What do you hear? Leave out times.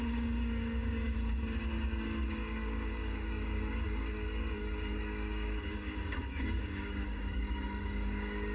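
Race car engine heard from inside the cockpit under hard acceleration.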